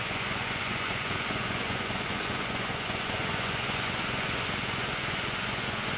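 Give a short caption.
Steady, loud cabin noise of a HeliJet Sikorsky S-76 twin-turbine helicopter in cruise flight: an even rush of turbine and rotor noise with a faint high whine, unchanging throughout.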